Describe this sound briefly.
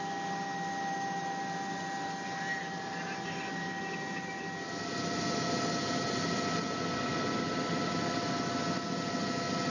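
Helicopter engine and rotor noise heard from inside the cabin in flight: a steady drone with constant high tones.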